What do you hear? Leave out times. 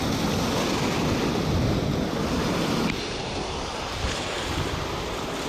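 Sea surf washing over rocks, with wind buffeting the microphone in a heavy low rumble.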